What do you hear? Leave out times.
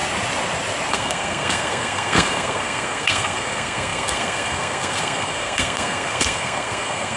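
Steady rushing of water.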